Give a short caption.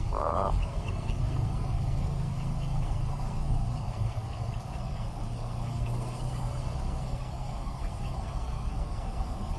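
Atlantic puffin calls.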